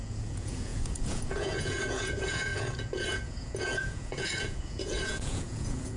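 Metal spatula scraping around a flat griddle pan (chatu), spreading a little fresh oil over it. There is a light clink just after the start, then a series of scraping strokes from about one and a half seconds in, the longer ones with a thin ringing tone of metal on metal.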